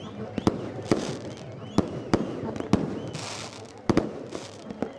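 Fireworks going off: sharp, irregular bangs of bursting shells and firecrackers, about two a second, with a short hissing crackle a little past halfway.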